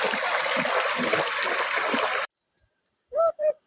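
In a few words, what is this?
splashing water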